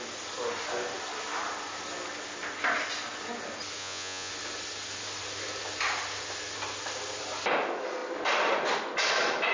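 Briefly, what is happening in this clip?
A steady sizzling hiss from a hot tray of freshly syruped pistachio baklava, starting and stopping abruptly.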